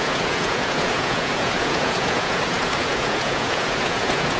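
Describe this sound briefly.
Steady rain falling on a garden pond and the plants and deck around it, an even, dense patter with a few louder single drop hits now and then.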